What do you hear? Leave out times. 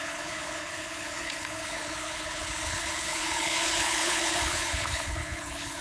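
DJI Mini 2 quadcopter's propellers and motors humming steadily as it flies slowly, with gusts of wind buffeting the microphone.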